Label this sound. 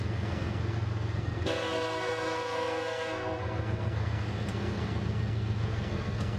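train horn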